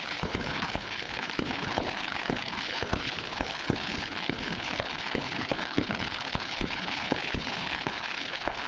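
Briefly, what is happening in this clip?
Aerial fireworks bursting overhead.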